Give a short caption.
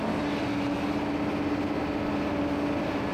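Kobelco crawler excavators' diesel engines running steadily while digging and moving dirt.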